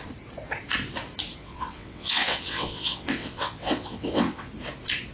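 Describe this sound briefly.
Close-up mouth sounds of a person chewing and biting rice and broiler chicken liver and gizzard: many short clicks and crunches at an uneven pace.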